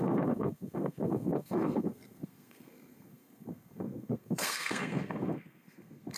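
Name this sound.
rifle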